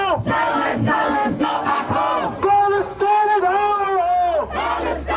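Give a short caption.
A protest crowd chanting a slogan in loud, repeated rhythmic phrases, led by a voice shouting through a megaphone.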